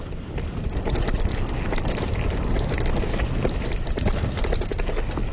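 Mountain bike rolling fast over a rough dirt trail: continuous wind buffeting on the microphone and a dense run of rattling clicks and knocks from the tyres and bike over the bumpy ground.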